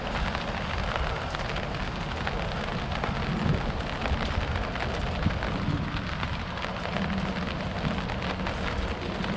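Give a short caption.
Steady rain falling on wet pavement: a constant hiss dotted with small drop ticks, over a low rumble.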